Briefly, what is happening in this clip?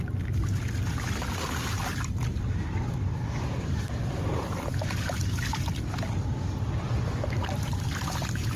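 Hands stirring and kneading a watery sand-cement slurry in a basin, in irregular wet swishes and sloshes.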